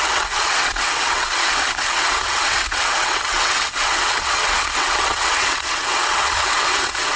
Sound effects > Objects / House appliances
PLASFric-Blue Snowball Microphone, CU Styrofoam Being Sawed Nicholas Judy TDC
Styrofoam being sawed.
Blue-brand, Blue-Snowball, foley, saw, styrofoam